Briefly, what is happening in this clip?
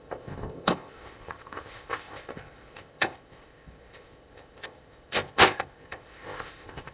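The bonnet of a Nissan Patrol Y60 being unlatched, raised and propped open.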